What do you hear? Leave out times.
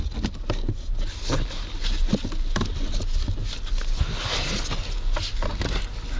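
Hard plastic cabin-filter cover clicking, knocking and scraping against the dashboard trim as it is worked up into its locating slots, in irregular bursts over a steady low hum.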